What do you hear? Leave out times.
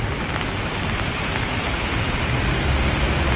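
Steady hiss of rain on a city street.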